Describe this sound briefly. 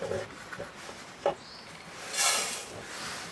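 Uncooked rice rustling and rattling on a large metal tray, with scattered sharp clicks and taps of grains and tray.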